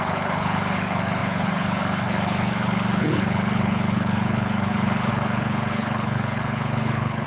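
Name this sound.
lawn mower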